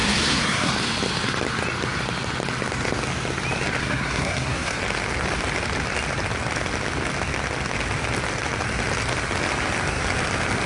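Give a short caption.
Steady rain, with cars passing on the wet road.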